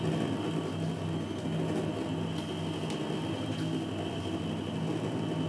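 A steady low hum made of a few held low tones, with a faint thin high whine above it, unchanging throughout, and a few faint ticks.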